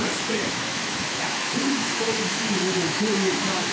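Steady rushing of air over the camera microphone as the spinning ride car moves, with voices underneath.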